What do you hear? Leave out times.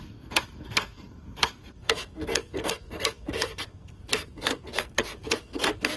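Knife chopping onions on a steel plate.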